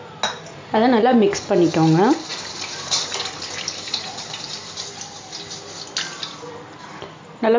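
A hand stirring and rubbing ingredients around the bottom of a stainless steel mixing bowl: a soft, steady swishing.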